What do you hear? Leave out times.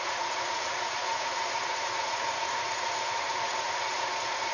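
1967 Tsugami T-SPL chucker lathe running, its spindle and three-jaw chuck turning at steady speed with an even mechanical whir and hum.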